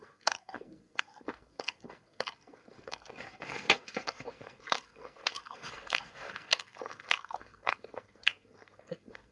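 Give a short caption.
A man eating close to the microphone: a steady stream of wet chewing, biting and lip-smacking sounds as he chews mouthfuls of paratha with potato sabji.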